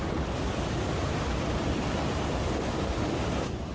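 Fast mountain stream rushing over boulders: a steady rush of water that gets a little quieter and duller near the end.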